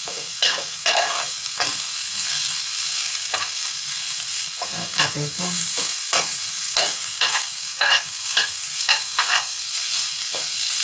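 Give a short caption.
Meat and chilies sizzling in oil in a wok, a steady high hiss, while a metal spoon scrapes and clicks against the wok many times as the food is stirred.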